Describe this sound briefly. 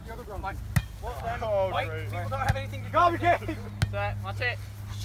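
Young men's voices talking and calling out during a pickup volleyball game on grass, with several sharp single smacks of hands hitting the volleyball.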